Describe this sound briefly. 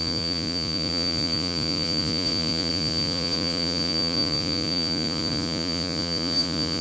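A 4-axis CNC milling machine cutting a pattern into a metal roller under flood coolant: the spindle and end mill run steadily with a constant high whine over a low machine hum.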